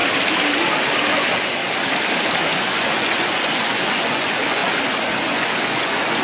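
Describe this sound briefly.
Fast-flowing floodwater rushing steadily, a constant watery roar.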